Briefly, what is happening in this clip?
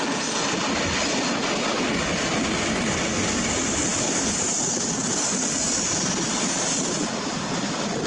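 Freight train hauled by Taiwan Railways R-class diesel-electric locomotives arriving and rolling past at close range: engines running, mixed with wheel and rail noise.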